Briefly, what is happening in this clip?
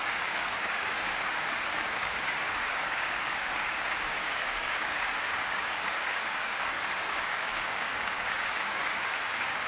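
Sustained audience applause, steady and unbroken, with many hands clapping at once.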